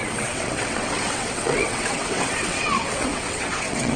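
Shallow river water running over stones, with cows splashing as they wade and drink in it.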